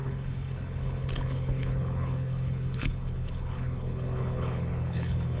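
A steady low mechanical hum, with a few faint clicks and one sharp knock about three seconds in.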